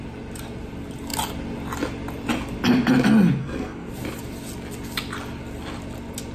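A woman's short coughing fit, three quick coughs about two and a half seconds in. Faint chewing and mouth clicks around it.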